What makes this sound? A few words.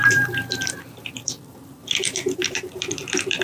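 toy water dispenser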